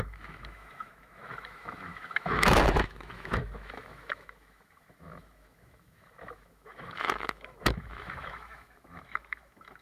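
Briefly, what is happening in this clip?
Choppy sea water splashing and slapping against a sea kayak's hull and deck while the paddle blades dip and pull, close to the deck. The splashes come irregularly.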